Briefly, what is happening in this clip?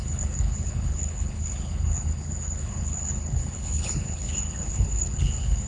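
Insects trilling steadily in one high, unbroken tone over a low rumble.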